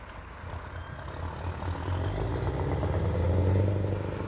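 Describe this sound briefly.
Scania V8 diesel truck engine through loud exhaust pipes.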